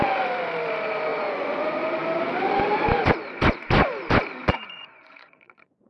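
Small FPV quadcopter's brushless motors whining, the pitch rising and falling as it comes down low. Then about six hard knocks as it strikes the grass and tumbles, and the motor whine slides down and cuts out, leaving near silence.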